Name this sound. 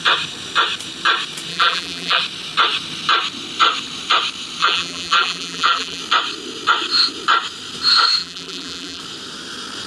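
steam locomotive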